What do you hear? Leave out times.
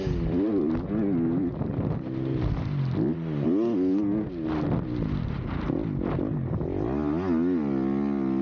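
2023 KTM 250 SX-F's single-cylinder four-stroke engine revving, its pitch repeatedly rising and falling as the throttle opens and closes, with occasional bursts of hiss.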